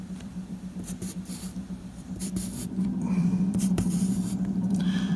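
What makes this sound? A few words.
pencil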